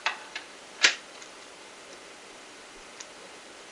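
Small clicks and taps from handling and opening the tiny MP3 player's metal casing, a few light clicks followed by one sharper click about half a second in, then a couple of faint ticks.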